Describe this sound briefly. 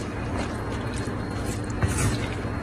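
Silicone spatula stirring cooked diced chicken in an enamelled cast-iron pan: faint squishing with a few soft knocks.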